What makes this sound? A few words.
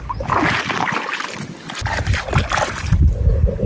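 water splash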